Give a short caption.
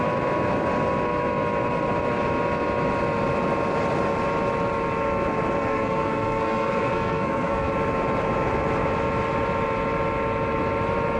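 DJI FPV drone's motors and propellers whining steadily in flight, a multi-toned hum over a hiss. The pitch dips slightly.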